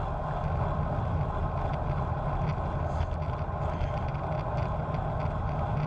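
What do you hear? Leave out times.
Steady wind rush and road noise from riding a road bike at speed, with wind buffeting the action camera's microphone, and a few faint ticks now and then.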